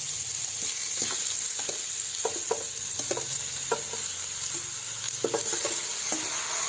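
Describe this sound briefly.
Chicken pieces sizzling in hot oil in a metal pot as they are stir-fried to sear and firm the meat, with utensils clicking and scraping against the pot. The sizzle gradually dies down as the cold meat cools the pan.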